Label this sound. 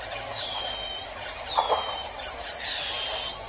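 bird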